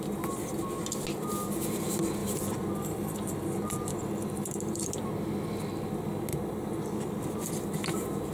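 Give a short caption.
Small plastic construction bricks being handled and pressed together.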